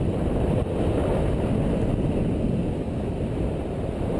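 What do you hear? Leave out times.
Steady rush of wind buffeting the microphone of a paraglider pilot's camera in flight.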